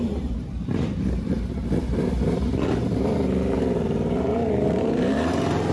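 Motorcycle engines revving, their pitch repeatedly rising and falling over a steady low rumble, as the bikes are warmed up.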